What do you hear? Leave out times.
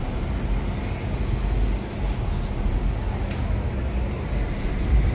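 Steady low rumble of a moving vehicle and street traffic, with wind buffeting the microphone.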